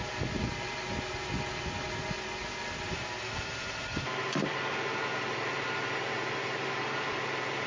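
Fuel truck's engine and pump running steadily while fuel is metered into an aircraft tank, with a loud clunk about four and a half seconds in.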